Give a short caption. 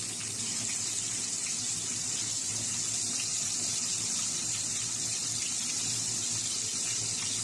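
Whole spice-coated fish frying in hot oil in a pan: a loud, steady sizzle.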